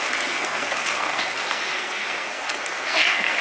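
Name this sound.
river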